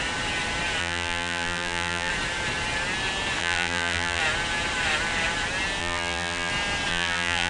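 Handheld rotary tool spinning a small wire-wheel brush, its motor whine sagging and recovering in pitch several times as the brush is pressed against the external threads of a tap wrench to scrub out grit from crudely cut threads.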